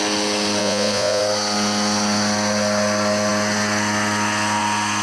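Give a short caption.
Makita electric jigsaw cutting through a wooden board, its motor and reciprocating blade giving a steady, even hum.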